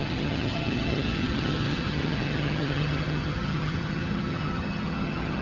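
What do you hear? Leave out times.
An LS MT342 compact tractor's diesel engine runs steadily under load while pulling a box blade through dirt.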